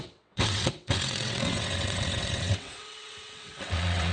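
Cordless drill boring a long bit down through a wooden floor, running in several stop-start bursts, with a quieter stretch of about a second before a last burst that stops shortly before the end.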